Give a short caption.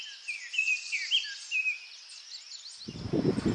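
Small birds chirping.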